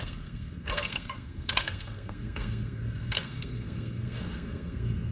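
Long-handled hoe chopping and scraping through weeds and soil: about five short, sharp strokes at irregular intervals, over a low steady rumble.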